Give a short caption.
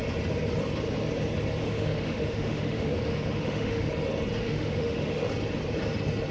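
Combine harvester running under load while harvesting oilseed rape, heard from inside the cab: a steady engine and threshing-machinery drone with a faint steady whine over it.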